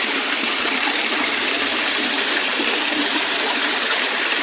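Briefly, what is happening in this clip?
Small stream of water trickling steadily into a planted pond.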